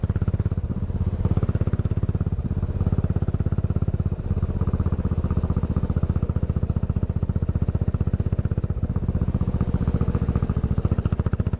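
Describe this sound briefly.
Yamaha SR400's air-cooled single-cylinder four-stroke exhaust through a Goods Tapered Cone slip-on muffler, idling with an even beat at a standstill.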